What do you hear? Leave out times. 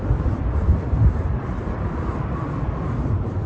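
Wind rumbling on a phone microphone.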